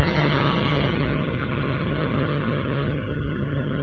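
Motorcycle riding along at a steady speed: engine running under a steady rush of wind and road noise.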